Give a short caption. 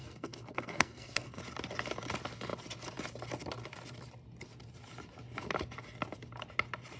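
White origami paper rustling and crinkling as hands fold and crease it, with many sharp crackles.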